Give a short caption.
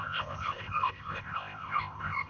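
A flock of birds calling, with many short calls that rise and fall in pitch and overlap, over a low rumble.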